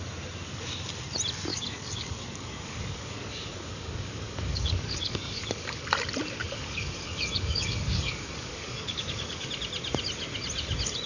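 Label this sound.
birds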